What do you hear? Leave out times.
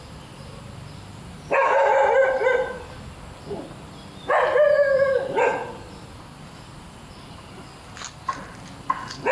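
A dog barking over and over, in bouts of one to three short barks, each dropping slightly in pitch.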